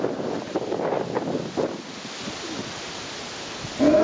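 Wind rushing over the microphone, a steady even noise, with a few faint scattered sounds in the first half that give way to a smoother hiss.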